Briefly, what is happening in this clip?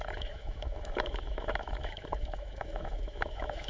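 Seawater gurgling and sloshing, heard muffled through an underwater camera: a steady low rumble with irregular surges.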